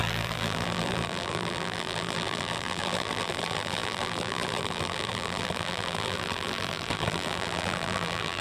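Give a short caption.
A passing scooter fades out and the sound cuts off briefly.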